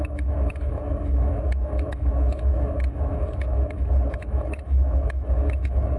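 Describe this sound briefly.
A bicycle being ridden along a sealed road, heard from a camera mounted low on the bike: a heavy, uneven low rumble with steady road noise, and frequent small rattles and clicks from the bike.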